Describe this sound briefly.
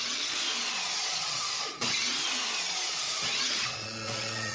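Table saw running as small wooden blocks are cut.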